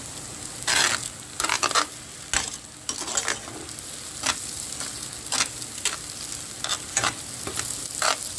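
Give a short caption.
Bihon rice-stick noodles sizzling in a hot pot while kitchen tongs toss and stir them.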